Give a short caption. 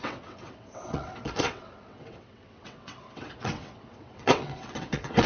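Irregular clicks, knocks and rubbing from hands at work as an oven heating element is screwed back into place, with the phone brushing against arm and shirt.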